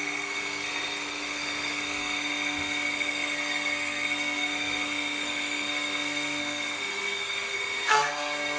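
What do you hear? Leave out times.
A corded electric power tool planing a wooden board to thickness, its motor whining steadily. The pitch and load shift several times as it cuts.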